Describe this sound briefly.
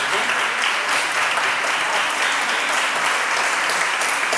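Audience applauding.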